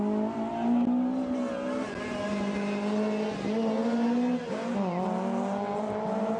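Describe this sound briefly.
BMW E30 M3 rally car's four-cylinder S14 engine under hard acceleration.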